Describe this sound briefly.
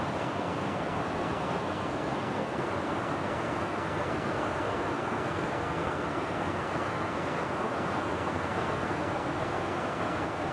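Steady loud rush of airflow and jet engine noise inside a KC-135 Stratotanker's boom operator pod in flight.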